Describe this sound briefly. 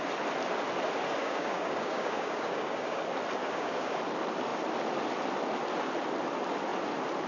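Volcanic hot spring boiling hard under clouds of steam.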